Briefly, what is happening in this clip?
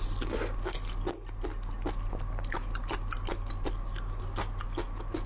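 Close-miked biting and chewing of pickled mud snails, with many irregular crisp crunches and wet clicks, over a steady electrical hum.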